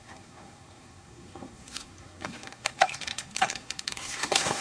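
Clear plastic clamshell packaging crackling and clicking as it is pulled apart and lifted off a model train. Mostly quiet at first, with the rustling growing denser and louder near the end.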